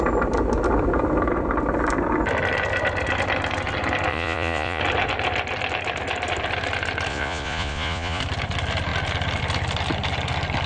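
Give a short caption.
Balls rolling and rattling down wooden zigzag marble-run tracks. In the later part, glass marbles click against each other and the wood in quick, irregular clicks.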